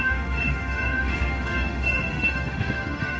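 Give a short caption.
Freight train cars rumbling and clacking past on the rails, with a steady high whine underneath. A multi-chime locomotive horn sounds three blasts.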